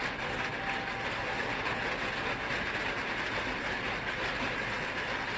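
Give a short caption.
Heavy rain falling onto a flooded street, a steady hiss of drops splashing into standing water.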